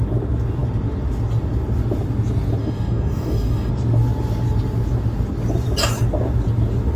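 Steady low rumble of a high-speed train, heard from inside the carriage. One short sharp click about six seconds in.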